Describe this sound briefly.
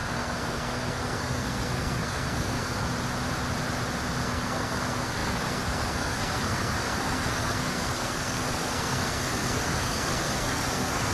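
Steady rushing wind noise from airflow over a camera mounted on an aircraft in flight.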